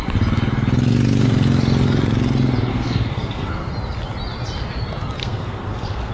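A motor vehicle passes close by: its engine swells about half a second in and fades out over the next two seconds, over a steady low rumble of traffic. A couple of faint short chirps are heard later.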